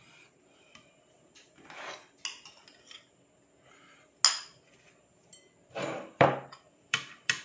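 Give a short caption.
Metal cutlery clinking and scraping against a ceramic bowl and plate as cooked rice is scooped out and served. The clinks and knocks come irregularly.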